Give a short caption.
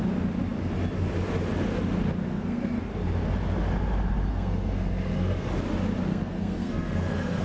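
Virgin Voyager diesel multiple unit passing close by at speed. The steady drone of its underfloor diesel engines mixes with the rush of wheels on rail as the carriages go by.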